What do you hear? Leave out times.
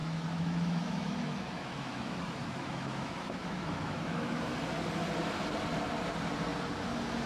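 Fireworks display: a dense, continuous rumble and crackle from a rapid barrage of shells and ground fountains.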